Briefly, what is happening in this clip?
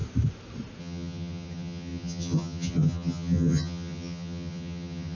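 Typing on a computer keyboard: short irregular runs of keystrokes with pauses between them.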